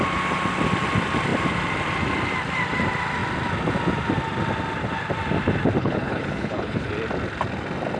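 A vehicle running while moving, under heavy wind buffeting on the microphone, with a thin steady whine that drifts slightly lower and fades out about five seconds in.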